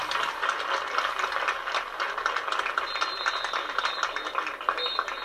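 Audience applauding in the stands: a steady, dense patter of many hands clapping.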